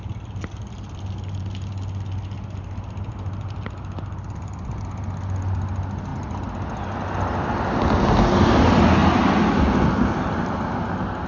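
A road vehicle drives past, its noise swelling to its loudest about eight and a half to nine and a half seconds in and then fading away.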